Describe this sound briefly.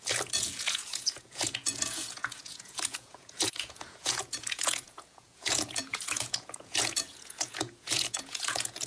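Hands squeezing and kneading a metallic silver slime: wet squelching with many irregular sharp popping clicks.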